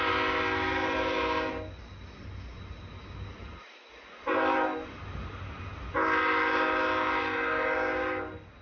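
Diesel locomotive's multi-chime air horn sounding three blasts, long, short, long, typical of the closing part of a grade-crossing signal. A steady low rumble runs underneath.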